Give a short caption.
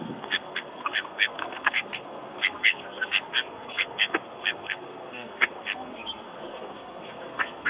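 Mallard ducks and ducklings calling while they feed.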